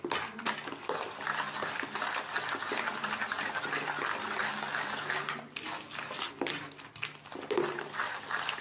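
A hand beating eggs, sugar and oil around a glazed earthenware bowl, a continuous wet mixing noise with a few sharper slaps about half a second in and twice near the end, while the sugar is worked in to dissolve.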